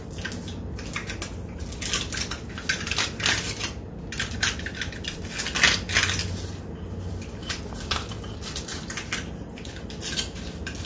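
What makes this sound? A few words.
aluminium foil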